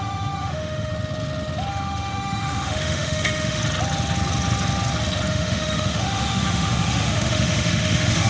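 Diesel locomotive engine rumbling and growing louder as it pulls away hard, working on the climbing grade out of the station. A level-crossing alarm sounds throughout, switching between a higher and a lower tone about every second.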